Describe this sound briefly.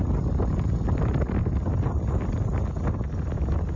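Wind buffeting the microphone while riding a motorcycle along a dirt road, a steady rumble with the bike's engine running underneath.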